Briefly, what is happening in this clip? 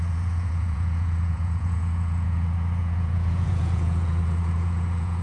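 Komatsu D53P bulldozer's diesel engine running steadily as the machine works, a continuous low drone with only slight swells in level.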